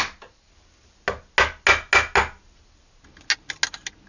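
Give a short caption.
Small one-piece oak mallet tapping a wooden-handled chisel, chopping dovetail sockets in a board.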